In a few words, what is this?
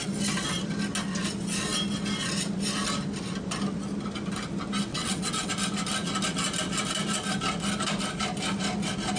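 whisk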